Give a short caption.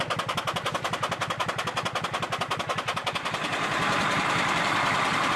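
English Iron Works 5x6 steam engine running under load with a fast, even beat, belt-driving a McCormick-Deering 10-inch Type D feed grinder as it grinds corn into coarse meal.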